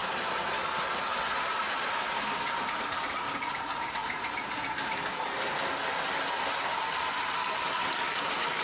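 Lionel O-gauge Thomas the Tank Engine toy locomotive running around three-rail track pulling two coaches: the steady whir of its electric motor and gears with a fast clicking rattle of wheels on the rails, getting louder near the end as the train comes close.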